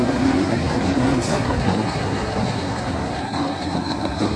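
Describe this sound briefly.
Nilgiri Mountain Railway train passing at walking pace: wheels clicking over the rail joints, with a thin high squeal gliding slowly down in pitch throughout.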